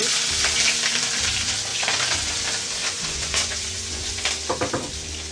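Sliced onion and green chillies sizzling in hot oil with cumin seeds in a metal kadai, stirred with a metal spatula. The sizzle is loudest at the start and eases off, with a few scrapes of the spatula near the end.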